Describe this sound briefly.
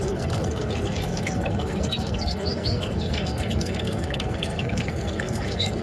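Shallow stream water trickling over rock, with many small drips and plops scattered throughout.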